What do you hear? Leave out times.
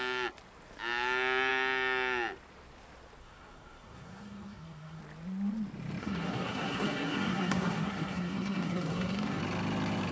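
Livestock lowing.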